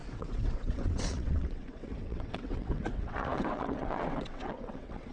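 Mountain bike riding down a rocky trail: tyres rolling over loose stones, sharp clicks and knocks from the bike, and a low rumble of wind on the microphone. A brief rush of hiss comes about three and a half seconds in.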